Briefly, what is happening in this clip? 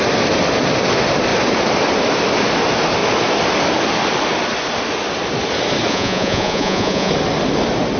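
Ocean surf washing up a sand and rock beach: a steady rush of breaking waves that swells and eases.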